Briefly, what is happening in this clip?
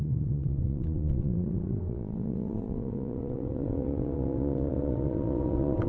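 A 2019 BMW X4 M40i's turbocharged 3.0-litre inline-six is accelerating, heard from inside the cabin.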